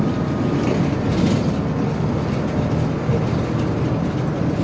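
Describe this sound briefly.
Inside a moving trolleybus: a steady low rumble of the running vehicle with a faint electric-motor whine and rattling of the body.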